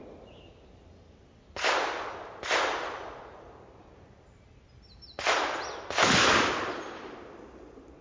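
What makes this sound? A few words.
revolver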